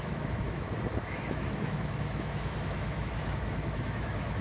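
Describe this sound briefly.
Motorboat engine running at a steady speed while under way, with the rush of water alongside the hull.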